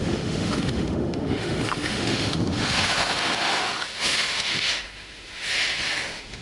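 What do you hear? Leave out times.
Slalom skis carving turns on snow.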